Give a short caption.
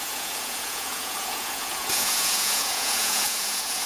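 Ride-on live steam locomotive hissing steam as it stands.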